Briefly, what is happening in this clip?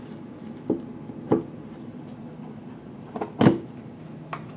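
Dull clunks and knocks as a heavy EP Cube battery module is lowered and seated onto the battery stack.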